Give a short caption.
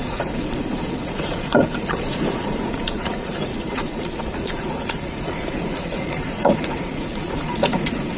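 Children eating samosas: soft chewing and mouth clicks, with scattered small ticks and a few sharp knocks on the wooden table.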